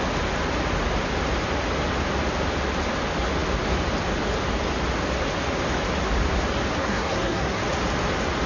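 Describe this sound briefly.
Steady, even rain falling.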